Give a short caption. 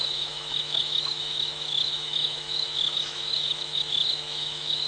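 Insects chirping in a continuous high-pitched trill.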